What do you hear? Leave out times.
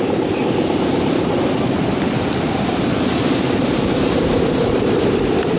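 Steady, rough droning hum of big Balinese kites' hummer bows (guangan) vibrating in strong wind, mixed with wind rush.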